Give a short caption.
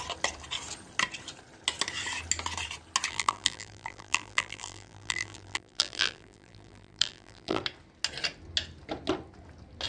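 Steel spoon clinking, knocking and scraping against a clay curry pot as ground coconut paste is scraped in and stirred through the curry, in irregular taps throughout.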